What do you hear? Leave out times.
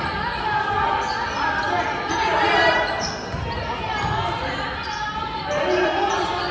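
Basketball dribbling on a hardwood gym court during play.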